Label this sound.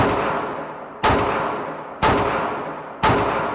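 pistol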